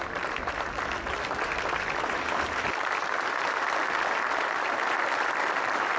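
Crowd applauding steadily, growing a little stronger about two and a half seconds in.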